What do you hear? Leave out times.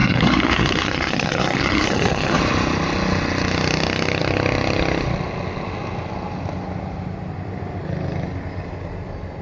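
Homemade go-kart's 6.5 hp Honda-clone single-cylinder four-stroke engine, still fitted with its governor, running as the kart drives off and fades into the distance, its engine note rising and falling with speed.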